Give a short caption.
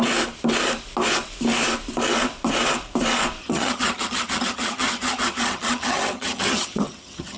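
Sanding sponge block rubbed by hand along the edge of a shaped softwood hanger, smoothing the routed edge.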